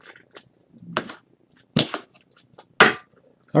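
Sharp knocks of cards or boxes being handled on a tabletop: a few faint ticks, then three clear knocks about a second apart, the last the loudest. A man's voice begins just before the end.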